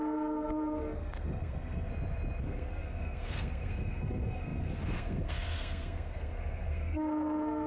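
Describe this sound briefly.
WDP4D diesel-electric locomotive standing with its diesel engine running in a steady low rumble.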